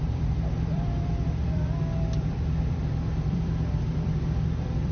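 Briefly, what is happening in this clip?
1979 Chevrolet Corvette's small-block V8 idling steadily, heard from inside the cabin, left running to let the idle settle after starting.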